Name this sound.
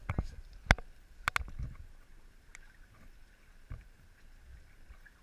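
knocks and river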